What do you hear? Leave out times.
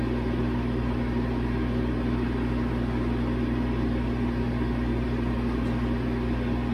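A machine running with a steady, constant low hum.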